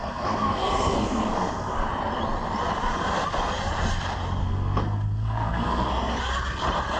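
Arrma Big Rock 6S RC monster truck driven hard on loose dirt: its electric motor whines while the tyres churn and throw dirt. There is a sharp knock about a third of half a second in.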